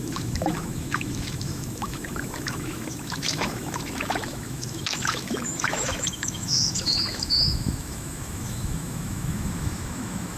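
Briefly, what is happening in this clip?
Sea kayak being paddled on calm water: irregular light splashes and drips as the paddle blades dip in and lift out, over a low steady background rumble.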